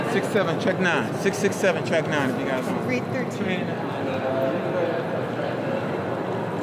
Boarding Announcements at Moynihan Train Hall, New York Penn Station.
United States, 15 February 2022